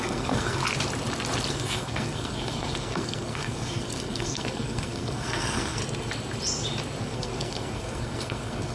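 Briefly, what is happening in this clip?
Pan of chicken noodle soup simmering, a faint steady bubbling and pattering as the noodles and vegetables cook, while a wooden spatula stirs through it.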